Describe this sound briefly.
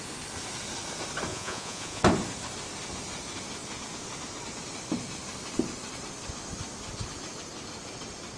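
Compressed air hissing out of the truck's air system.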